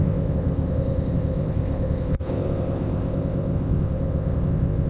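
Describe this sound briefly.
Cabin noise inside an Airbus A320 climbing after takeoff: the steady rumble of the jet engines and rushing air.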